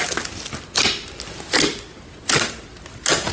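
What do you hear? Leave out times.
Hands squeezing and stretching a large mass of sticky mixed slime, making irregular crackling clicks and pops, with a few brief quieter pauses between handfuls.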